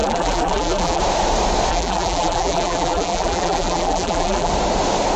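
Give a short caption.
SEPTA Broad Street Line subway car running at speed through the tunnel, heard from inside the car.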